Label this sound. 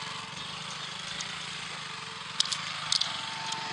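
motorcycle engine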